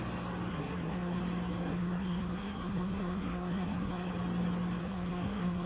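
Steady low mechanical hum over a faint even hiss, with no distinct events.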